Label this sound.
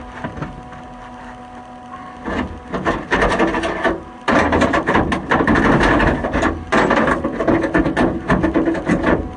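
welder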